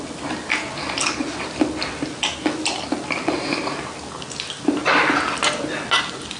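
Close-miked mouth sounds of chewing balut (duck embryo): wet clicks and smacks at irregular intervals. About five seconds in there is a short scraping rustle as a wooden spoon digs into the food on the cast-iron sizzling plate.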